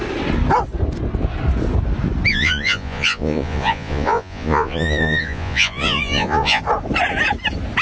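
A dog whining and yipping in short, high-pitched calls, one held a little longer, over a steady low rumble. Near the end the calls give way to a person's voice.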